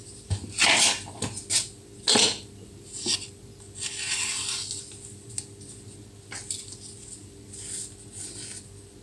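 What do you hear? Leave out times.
A banana being cut and peeled with a small knife.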